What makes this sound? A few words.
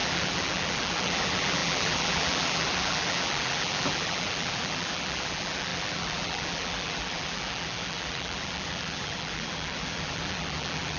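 wind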